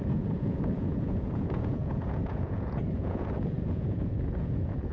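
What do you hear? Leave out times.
Motorcycle riding at road speed: a steady engine drone buried under heavy wind buffeting on the microphone, with short gusts coming and going.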